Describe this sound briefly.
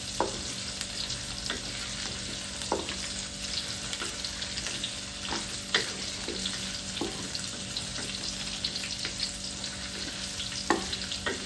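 Raw buah kepayang (Pangium edule) frying in hot oil with onions and chilli.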